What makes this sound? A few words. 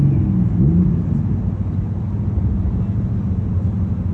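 car engine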